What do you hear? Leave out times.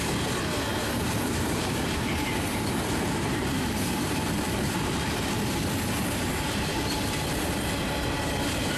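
Freight cars of a mixed freight train rolling past close by at a steady pace: a loud, even rumble and rattle of steel wheels on the rails.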